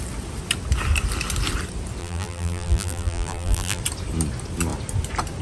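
Scattered clicks and taps of chopsticks on bowls and plates, with chewing of crisp-fried Bombay duck fish.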